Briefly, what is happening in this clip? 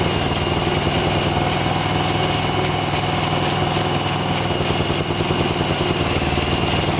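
Aquatic weed harvester running steadily, its engine driving the mesh pickup conveyor that lifts floating hydrilla.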